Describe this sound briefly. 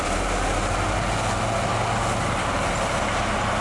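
Heavy earthmoving machine's diesel engine running steadily under working load, its low drone shifting in pitch several times as the load changes.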